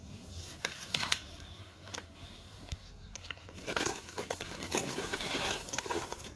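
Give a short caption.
Plastic food pouches and a dried-fish snack bag crinkling and rustling as they are handled, with scattered sharp clicks.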